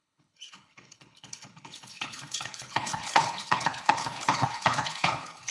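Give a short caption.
Kitchenware clinking.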